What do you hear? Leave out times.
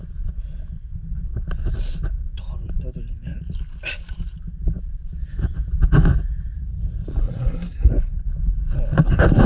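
Irregular rustling, scraping and splashing as hands work through wet seaweed and stones in shallow tidal water, in short bursts, over a steady low rumble of wind or handling on the camera.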